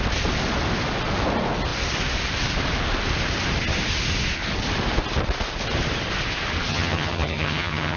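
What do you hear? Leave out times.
Wind buffeting the microphone of a skier's action camera while skiing downhill, a steady heavy rumble, with the hiss of skis sliding on the snow.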